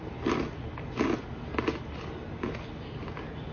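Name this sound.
chewing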